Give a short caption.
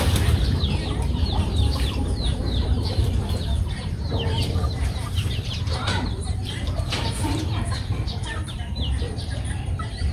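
Young chickens peeping and clucking, with many short high chirps scattered throughout.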